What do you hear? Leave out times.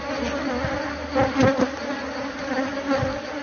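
Honey bees humming steadily around a hive box.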